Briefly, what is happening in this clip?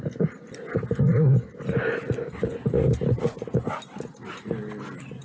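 Chesapeake Bay retriever making low growls and whines, mixed with scattered short clicks and knocks.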